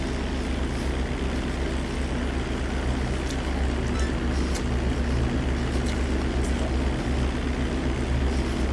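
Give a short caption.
A steady low hum with an even hiss over it, the background noise of a room, with a few faint ticks scattered through it.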